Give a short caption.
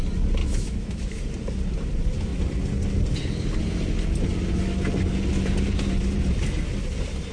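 Car engine and tyres on a wet road, heard from inside the cabin as a steady low rumble.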